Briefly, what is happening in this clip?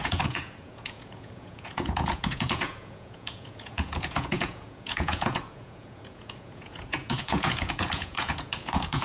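Typing on a computer keyboard: bursts of rapid key clicks separated by short pauses.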